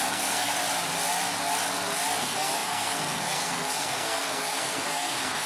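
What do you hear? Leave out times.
Lifted Ford F250 mega mud truck's big-block engine revving hard, the pitch rising and falling again and again.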